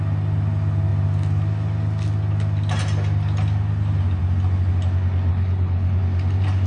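Mini excavator's diesel engine running steadily under load, with a fast low pulsing. A couple of sharp knocks come about two to three seconds in, as it works the trees.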